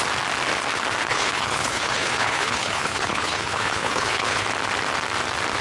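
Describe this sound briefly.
Steady rain falling: an even hiss dotted with many small drop ticks.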